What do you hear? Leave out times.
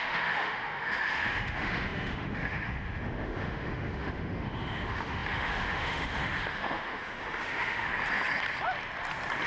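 Ice hockey heard from a skating player's camera: skate blades scraping and carving the ice, with sharp clicks of sticks and puck throughout.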